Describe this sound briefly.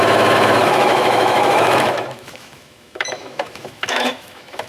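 Janome MemoryCraft 9400QCP computerised sewing machine stitching a stitch-and-flip seam.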